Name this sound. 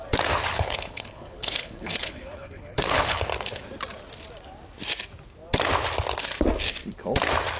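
shotgun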